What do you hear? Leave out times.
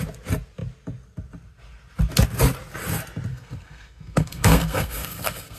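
A serrated knife scraping and cutting along the packing-tape seam of a cardboard box, with light knocks of the box being handled.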